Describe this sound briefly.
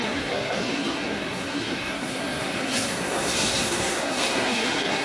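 BNSF freight train's cars rolling past at close range, wheels clicking over the rail joints, with scattered sharp clanks and faint wheel squeal.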